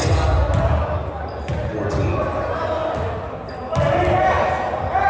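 Basketball bouncing on a gym's hardwood floor, a few separate bounces echoing around a large hall, with players' voices in the background.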